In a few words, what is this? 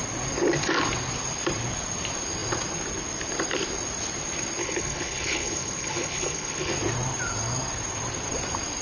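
insects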